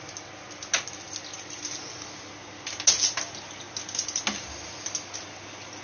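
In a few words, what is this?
cat paws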